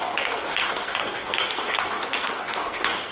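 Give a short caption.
Audience applauding.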